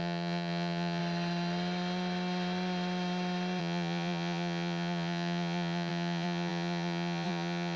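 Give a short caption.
Gas chainsaw's two-stroke engine revved up and down several times.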